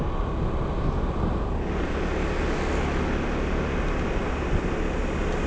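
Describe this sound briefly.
Steady engine hum with wind and road noise from a moving vehicle, heard from on board.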